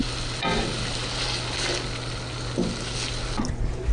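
Sliced onions sizzling gently in a stainless steel sauté pan on a gas stove, with a single sharp clink about half a second in and a few light knocks later.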